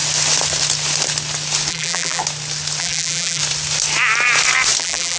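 Twigs and dry branches crackling and rustling as someone pushes through brush. About four seconds in comes a short, wavering bleat-like call lasting under a second.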